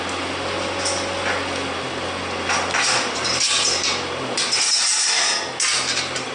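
Steel tube gate clanking and rattling as it is handled and swung open, in several clattering bursts from about three seconds in, over a steady low hum.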